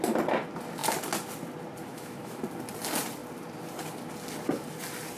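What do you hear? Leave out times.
Clear shrink-wrap being cut and stripped off a sealed cardboard trading-card box, crinkling in several short bursts.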